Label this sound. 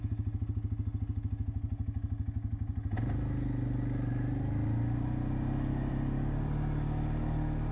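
ATV engine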